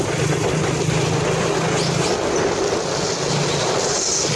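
Motorcycle engine running while riding, a low hum under a steady rush of wind buffeting the microphone.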